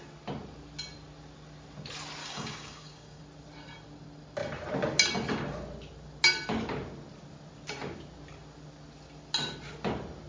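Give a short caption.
Scattered clinks and knocks of a metal spoon against a bowl and cooking pot, with splashing water as cut onion and sweet pepper in water are spooned into a pot of chicken.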